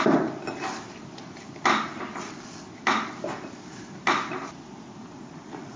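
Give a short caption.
Bread dough being kneaded by hand in a ceramic bowl: irregular soft knocks, slaps and scuffs of dough and hands against the bowl.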